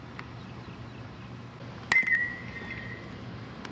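A baseball struck by a metal bat about two seconds in: a sharp crack followed by a ringing ping that fades over about a second, a ground ball hit for fielding practice.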